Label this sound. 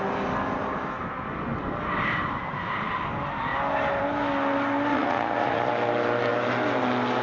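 race car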